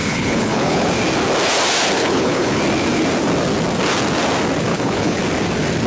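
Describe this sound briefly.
Loud, steady rush of freefall wind buffeting a skydiver's camera microphone.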